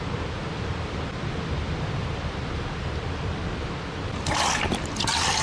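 Steady rushing of a river running over rocks. Near the end comes a louder splashing: water poured from a plastic bottle into a metal cooking pot.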